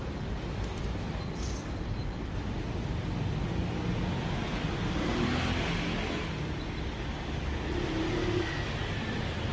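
Road traffic noise: a steady low rumble of passing motor vehicles.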